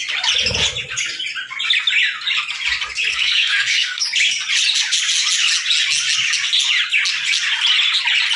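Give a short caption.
A flock of budgerigars chattering, chirping and squawking all at once in a dense, unbroken din, with a few soft low thumps now and then.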